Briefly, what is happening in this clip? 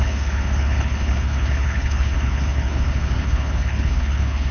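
Compact tractor's diesel engine running steadily under load while driving a rotary tiller through the soil, with a strong deep hum.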